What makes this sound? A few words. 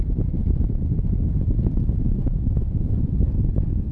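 motorboat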